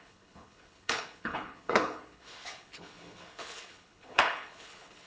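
Metal suspension parts and tools knocking and clacking as they are set down on a workbench, a handful of sharp knocks with the loudest about four seconds in. A paper towel rustles in between.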